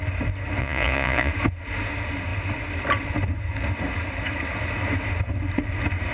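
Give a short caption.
Wind buffeting a deck-mounted camera on a sailboat driving hard through rough water, with a heavy low rumble, water rushing past the hull and spray slapping the camera. A thin whistle comes and goes.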